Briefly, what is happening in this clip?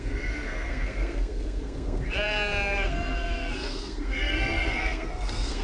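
Wind buffeting a bike-mounted camera microphone while riding, a steady rumble.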